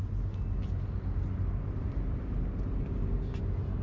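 Steady low outdoor rumble with faint hum, without speech, from an open hilltop terrace above a busy waterway.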